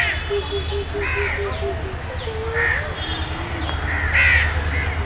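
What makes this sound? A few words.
crow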